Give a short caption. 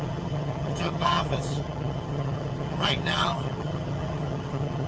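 Steady low drone of a semi truck's engine running, heard from inside the cab, with a man's voice speaking in short bits over it.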